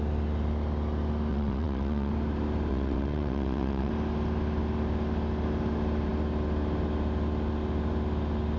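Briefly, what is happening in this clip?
Cessna 172R's four-cylinder Lycoming engine and propeller running steadily in flight, heard from inside the cabin as a loud, even drone with a strong low hum.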